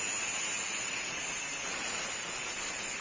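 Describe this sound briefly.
Homemade angle grinder built on a 12-volt DC 775 motor, its disc grinding a piece of steel: a steady gritty grinding noise over a constant high whine.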